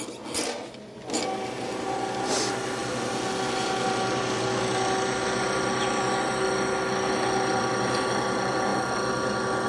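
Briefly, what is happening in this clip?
Motorised roll bender running under load as a stainless steel handrail tube is fed through its rollers, a steady machine hum with the rasp of the tube rubbing in the rolls.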